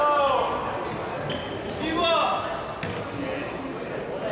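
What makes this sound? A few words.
futsal game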